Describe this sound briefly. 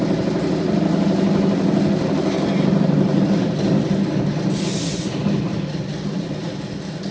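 Prototype magnet-coupled flywheel machine, driven by a small electric motor, running with a steady mechanical hum from its spinning flywheel and rotor.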